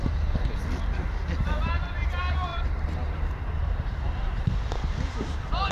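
Footballers on the pitch shouting to each other, calls that carry over a steady low rumble, with one sharp thud about four and a half seconds in.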